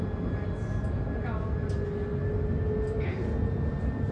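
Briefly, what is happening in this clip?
Light rail tram heard from inside the car: a steady rumble from the running gear, with an electric motor whine that dips slightly.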